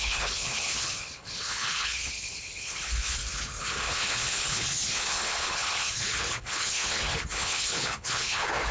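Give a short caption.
Black felt-tip marker drawn across a stretched canvas: a steady, scratchy rubbing of the tip on the canvas weave.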